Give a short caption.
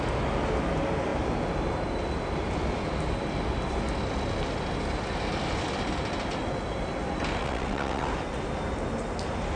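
Intermodal freight wagons loaded with swap bodies and semi-trailers rolling slowly past: a steady rumble of steel wheels on the rails.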